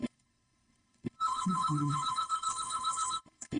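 A telephone ringing once, a trilling two-tone ring lasting about two seconds, followed by a short click as the call is picked up.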